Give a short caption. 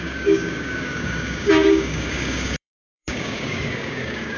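A recycling truck's engine runs close by.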